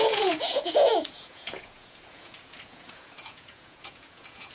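A toddler laughing in a quick run of short bursts for the first second or so. This is followed by faint scattered clicks and rustling as hanging clothes and hangers are handled.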